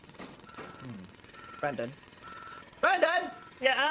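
A reversing alarm beeping steadily at a single pitch, about one short beep a second. A man's voice comes in briefly near the end.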